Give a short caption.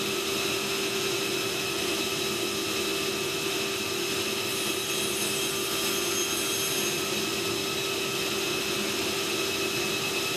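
Automated woodworking machinery running steadily.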